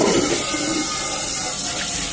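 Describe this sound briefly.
Tap water running steadily onto an upturned stainless steel saucepan in a sink, rinsing off the cleaner.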